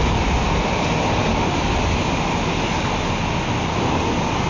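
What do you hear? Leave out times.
Steady rumble and rush of a vehicle on the move, like road and wind noise.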